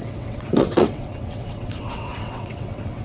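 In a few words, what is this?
spark plug wrench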